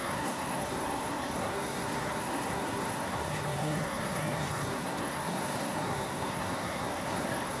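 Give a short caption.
Steady street traffic noise.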